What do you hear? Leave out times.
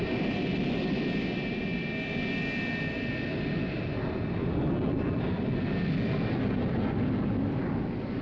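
Air-raid siren wailing.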